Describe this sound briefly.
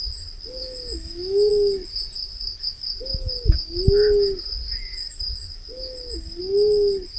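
Black-naped fruit dove's low cooing call of two short hooked notes.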